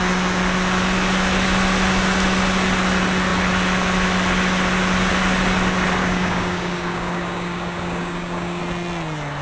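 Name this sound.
rc plane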